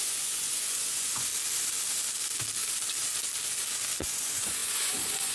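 Diced onions, carrots, and freshly added minced garlic and ginger sizzling in hot oil in a wok, a steady hiss. There is a single sharp tap a little over three and a half seconds in. Near the end, stirring and scraping in the wok begin.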